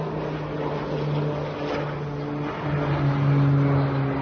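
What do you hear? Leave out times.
Firefighting aircraft's engines droning overhead, growing louder as it approaches.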